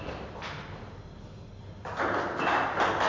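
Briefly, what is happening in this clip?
Table tennis ball clicking sharply off bats and table in quick succession during rallies.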